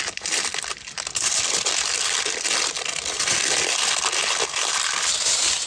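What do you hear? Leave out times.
A wood fire crackles faintly, with a few sharp pops.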